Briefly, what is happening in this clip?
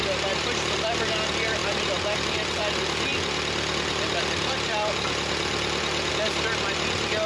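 Ford 8N tractor's four-cylinder flathead engine running while the tractor is driven through reverse and forward gears in a transmission check.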